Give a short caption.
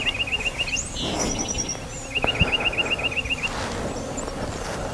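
Songbirds singing.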